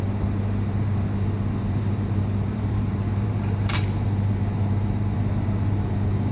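Steady low machine hum at an even level, with a single sharp click about four seconds in.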